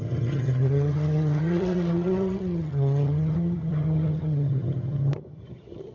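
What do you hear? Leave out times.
Rally car engine at full throttle on a gravel stage, its pitch climbing and dropping repeatedly with the gear changes and lifts.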